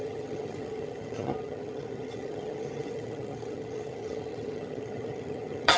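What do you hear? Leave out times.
Oven running with a steady hum and a single steady tone under it, while kitchenware clinks and knocks now and then off to the side.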